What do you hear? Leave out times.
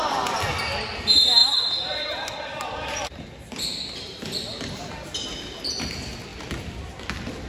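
Youth basketball game in a gym: the ball dribbling and bouncing on the floor, many short high sneaker squeaks, and indistinct shouts and voices echoing around the hall.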